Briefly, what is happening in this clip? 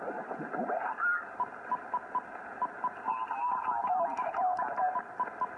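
Shortwave transceiver receiving the 40-meter amateur band in lower sideband while being tuned up the band: steady static hiss with garbled, off-tune voices of distant stations.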